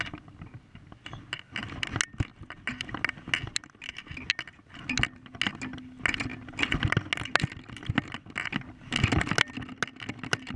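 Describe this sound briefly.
Handling noise on a body-worn camera: rubber waders and clothing rubbing and scraping, with dense clicks, knocks and rattles of gear while walking down a riverbank.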